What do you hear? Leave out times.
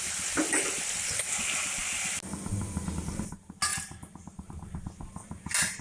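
Spatula scraping and tapping on a kadai as ground masala fries in oil.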